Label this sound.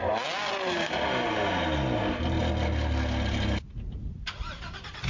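car exhaust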